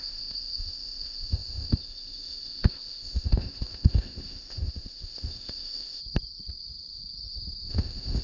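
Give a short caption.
Insects singing in one steady, unbroken high-pitched trill, with scattered short clicks and low bumps over it.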